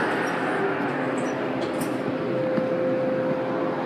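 Montgomery KONE hydraulic elevator heard from inside the cab as it travels up: a steady hum and rush of the pump and the moving car, with a faint steady tone coming in partway through.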